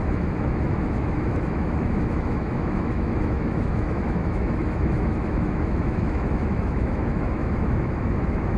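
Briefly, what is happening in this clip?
Interior noise of a BMW 740d (G11) saloon driving at well over 200 km/h: a steady, loud rush of wind and tyre noise over the low drone of the engine. The noise stays even throughout.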